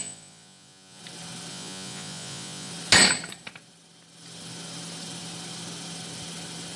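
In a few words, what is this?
hammer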